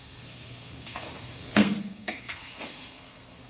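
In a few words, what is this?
industrial machine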